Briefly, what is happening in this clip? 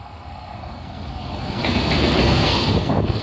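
Electric-hauled container freight train passing at speed.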